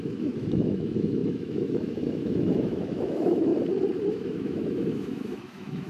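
Wind buffeting the microphone of a camera moving at speed, a loud, uneven low rumble that dips briefly near the end.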